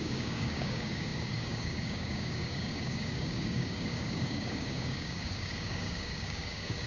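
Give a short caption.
Evening outdoor ambience: a steady high-pitched insect drone, typical of crickets, over a continuous low rumble.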